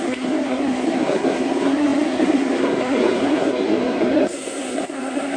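TIG welding arc hissing and humming steadily while a stainless steel elbow is tack-welded to a V-band flange. The high part of the hiss drops away and then comes back brighter for a moment about three and a half to four and a half seconds in.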